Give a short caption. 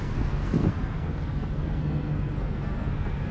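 Steady low outdoor rumble of wind buffeting the microphone, mixed with traffic noise, broken by a few faint ticks.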